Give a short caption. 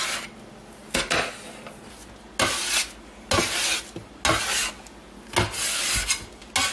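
A bench scraper tapping down onto a countertop and scraping across it as rounds of wet bread dough are shaped.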